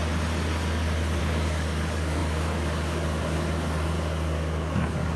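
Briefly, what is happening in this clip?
Heavy vehicle's engine running steadily.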